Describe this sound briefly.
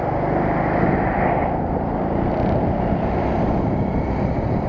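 JSD100 Chinese cub moped's 97cc four-stroke single-cylinder engine running at cruising speed, heard from an onboard camera under heavy wind rush and road noise. The engine note rises and falls slightly in places as the throttle changes.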